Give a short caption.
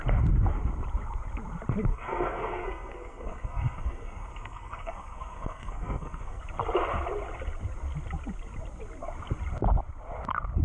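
Muffled sloshing and rumbling of lake water picked up by a camera held underwater, with irregular swells and scattered sharp knocks and clicks.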